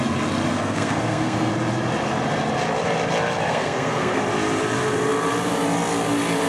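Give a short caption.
A pack of RaceSaver 305 sprint cars' V8 engines running hard on a dirt oval, several engine notes overlapping and rising and falling in pitch as the cars go through the turn.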